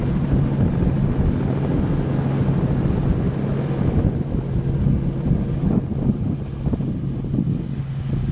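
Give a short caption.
Robinson R44 helicopter's rotor and engine running as it lifts off and hovers low, heard from a camera under the fuselage, with a steady hum under the rotor noise.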